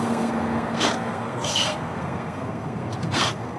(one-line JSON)
{"title": "Binckhorst, L' Aia, Paesi Bassi - Crackling flag", "date": "2013-03-14 00:55:00", "description": "A flag crackling and traffic. Recorded with Zoom H2n in mid/side mode.", "latitude": "52.06", "longitude": "4.34", "altitude": "2", "timezone": "Europe/Amsterdam"}